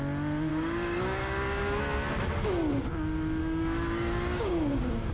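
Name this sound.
car engine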